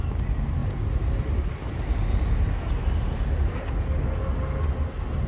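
Street traffic passing on a town avenue, heard as a steady low rumble.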